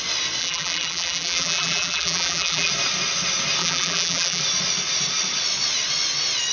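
Cordless drill running with a quarter-inch twist bit boring a hole through an accordion's frame: a steady motor whine that wavers and dips in pitch near the end as the bit bites.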